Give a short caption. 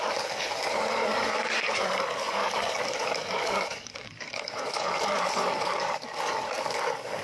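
Plastic toy dump truck pushed by hand over wet sand and gravel: its wheels and load give a steady rattling crunch.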